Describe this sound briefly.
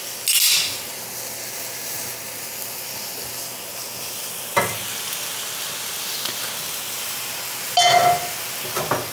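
Oyster mushrooms sizzling in a dry cast-iron skillet as the added water steams off.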